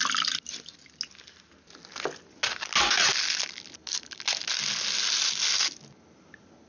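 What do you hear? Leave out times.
Close-miked food-preparation sounds in quick succession.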